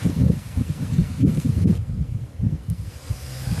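Wind buffeting an outdoor microphone: an uneven low rumble with a faint hiss, easing off in the last second.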